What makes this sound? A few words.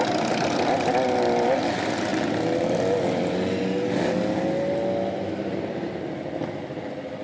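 motorcycle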